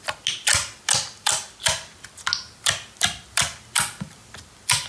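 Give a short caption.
Slime being squeezed, pressed and folded by hand.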